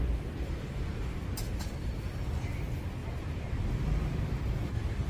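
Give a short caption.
Steady rumble of city street traffic.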